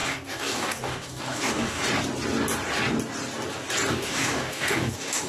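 Wooden spatula stirring flour into cake batter in a bowl: irregular scraping with soft knocks against the bowl.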